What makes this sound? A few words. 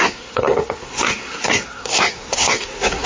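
knife chopping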